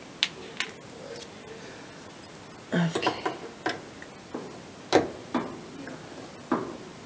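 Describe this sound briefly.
Sharp clicks and taps of a screwdriver and wire connectors being worked on a dryer's burner-assembly wiring: a couple of single clicks.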